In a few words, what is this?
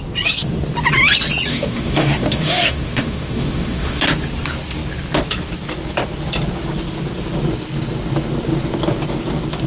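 fire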